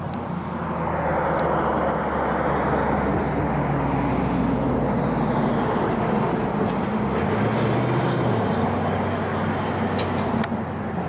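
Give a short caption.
Road traffic: a motor vehicle's engine running steadily with road noise.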